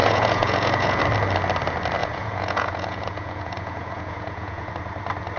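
Side-by-side UTV engine heard from inside the open cab, running at low speed and easing back to a steady idle about one and a half seconds in.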